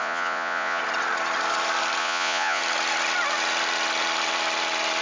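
Tractor engine running steadily as it tows a boat on its trailer through shallow seawater.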